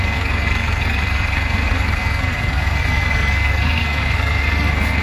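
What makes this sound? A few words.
bus engine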